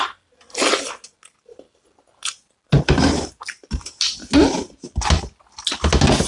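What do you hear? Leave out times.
Close-miked eating by hand: chewing and mouth smacks, mixed with fingers squishing rice and scraping on a stainless steel tray, in irregular clusters of short sounds with several dull thumps.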